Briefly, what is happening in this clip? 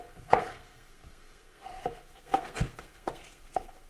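Chef's knife slicing a courgette lengthwise on a bamboo cutting board: a handful of irregular cutting clicks and knocks of the blade on the board.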